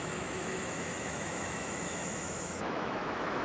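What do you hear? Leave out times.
A small stream running over stones.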